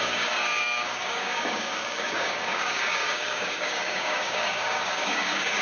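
Electric model train running on its track, a continuous mechanical clatter and whir of motor and wheels, heard through a TV speaker playing an old videotape. It gets a little quieter after about a second and a half.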